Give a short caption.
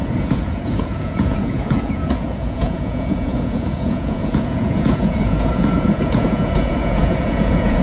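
A rake of Mark 3 coaches rolls slowly past, its wheels clicking over rail joints with an occasional light squeal.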